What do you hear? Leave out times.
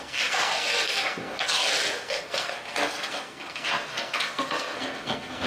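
Painted-over popcorn ceiling texture and the drywall's paper face tearing away from the ceiling as they are pulled off by hand: irregular ripping and rasping strokes, with a couple of sharper cracks.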